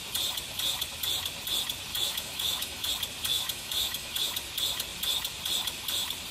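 PM Research model steam engine running slowly on live steam, ticking and puffing in a quiet, even beat of about four a second.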